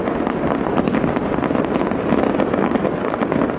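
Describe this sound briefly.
Large aerial fireworks display: many shells bursting in rapid, overlapping bangs and crackles with no pause between them.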